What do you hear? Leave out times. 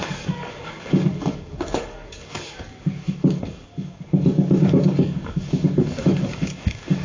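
Packing tape being slit with a box cutter and torn off a cardboard box: bursts of low, raspy scraping and tearing.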